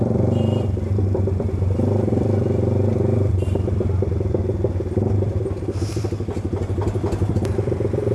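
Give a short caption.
Yamaha R15 V3's single-cylinder engine running through an aftermarket SC Project exhaust, loud and steady at low speed in a low gear, with small throttle changes.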